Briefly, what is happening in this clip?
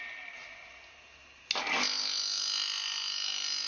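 Stainless-steel centrifugal juicer's motor running with a high whine.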